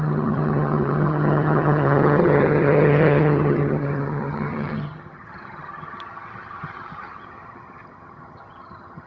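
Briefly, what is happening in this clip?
Diesel truck engine labouring up a hill.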